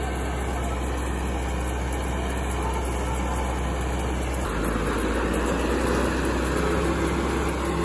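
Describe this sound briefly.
Massey Ferguson 385 tractor's diesel engine running steadily under load while pulling a super seeder.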